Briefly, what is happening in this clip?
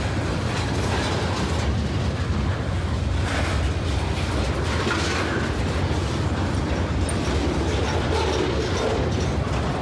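Freight cars of a mixed train rolling past close by, their wheels clicking irregularly over the rail joints over a steady low rumble.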